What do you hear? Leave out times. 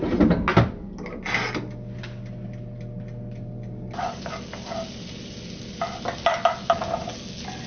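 Kitchen cooking sounds. First, wet squelching and clicking as hands rub marinade into chicken in a plastic tray.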